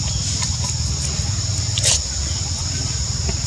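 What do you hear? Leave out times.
Steady high-pitched insect chorus, with a low rumble underneath and a few faint clicks.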